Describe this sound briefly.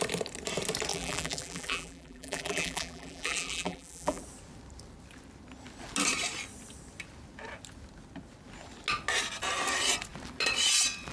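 Large metal spoon scraping and clinking against a stainless steel saucepan as cream of broccoli soup is spooned out into a blender jar. The scrapes and knocks come in uneven bursts with short quiet gaps.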